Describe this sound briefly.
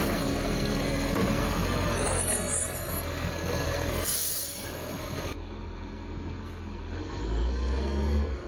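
Side-loader garbage truck working.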